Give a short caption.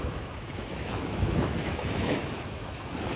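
Sea surf washing onto the beach.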